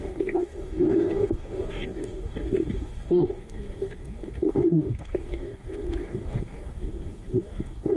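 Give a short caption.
Underwater water noise picked up by a camera in its waterproof housing: muffled sloshing and gurgling over a steady low hum.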